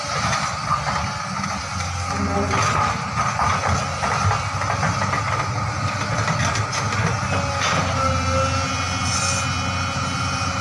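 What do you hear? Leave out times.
Hydraulic excavator's diesel engine running steadily with a whine, working as it digs and swings its bucket.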